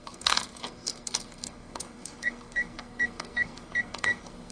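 A cordless phone handset is picked up with a few sharp clicks and clatter, then six short, evenly spaced beeps at one pitch sound, about two and a half a second, as its number keys are pressed to dial.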